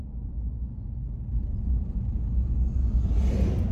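Steady low road rumble of a car being driven, heard from inside the cabin, with an oncoming vehicle swelling into a whoosh as it passes about three and a half seconds in.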